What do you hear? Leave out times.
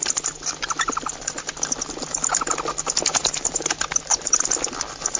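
Bats chittering: dense, rapid, high-pitched squeaks and clicks that come in bursts, rising and falling in loudness.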